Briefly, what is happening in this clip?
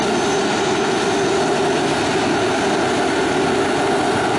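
Boeing 737-500's twin CFM56-3 turbofan engines running at taxi power: a steady jet whine over a broad rushing hiss, with a few faint high steady tones and no change in level.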